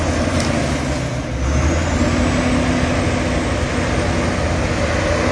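TG 120 crawler bulldozer's engine running steadily as the machine pushes a load of earth and roots with its blade.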